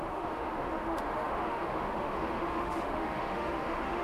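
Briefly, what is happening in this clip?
Boeing 747-8's four GEnx-2B turbofan engines running at low taxi power as the jet rolls past.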